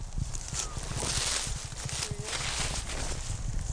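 Footsteps crunching and shuffling through dry leaf litter, irregular, with the loudest crunches about one and a half seconds in, over a steady low rumble.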